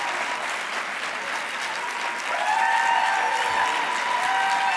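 Studio audience applauding with steady clapping. About halfway through, a few held, steady tones join over the clapping.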